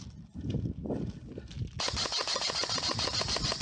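Footsteps through long grass, then about halfway through an Amoeba AM-014 Honey Badger airsoft electric rifle fires a full-auto burst of about two seconds: a rapid rattle of roughly fifteen shots a second that cuts off suddenly.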